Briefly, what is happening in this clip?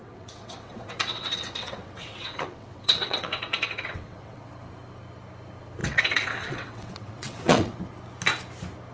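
A small light cap being batted about by a cat, clicking and clattering across wooden floorboards in irregular bursts, with a steady low hum underneath.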